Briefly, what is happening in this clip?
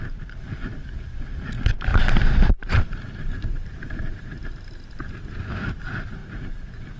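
Wind buffeting the microphone on an open kayak.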